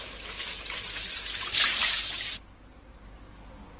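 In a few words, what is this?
tap water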